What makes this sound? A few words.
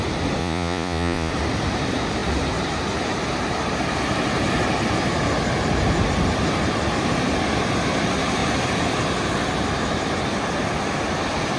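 ocean surf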